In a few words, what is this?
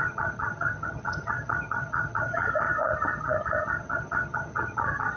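chicken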